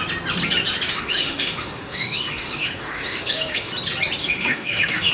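Several small birds chirping and calling at once, a busy stream of quick, overlapping high notes, loudest near the end.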